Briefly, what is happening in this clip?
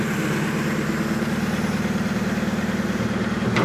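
Caterpillar 428C backhoe loader's diesel engine idling steadily with an even pulse.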